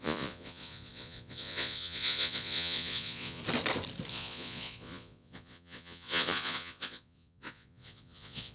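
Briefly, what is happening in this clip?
Clear plastic wrapping and a plastic packaging tray crinkling and rustling in irregular bursts as a model airliner is unwrapped by hand, with a couple of short pauses in between.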